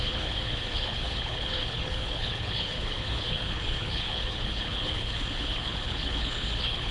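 A steady high-pitched insect trill with faint pulses about twice a second, over a constant low background rumble.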